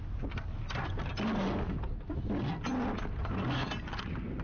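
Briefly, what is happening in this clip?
Semi-trailer's metal rear swing door being unlatched and swung open.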